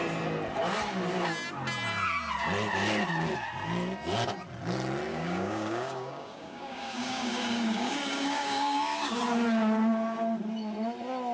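Rally cars at full throttle through a bend. A Porsche 911 GT3's flat-six revs up and down through hard downshifts and acceleration, with several sharp cracks. Then there is tyre noise, and a second, smaller rally car accelerates away near the end.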